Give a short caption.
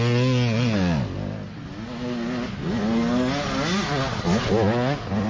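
Youth dirt bikes racing past one after another through deep mud, their engines revving up and down with the throttle as each rider accelerates close by.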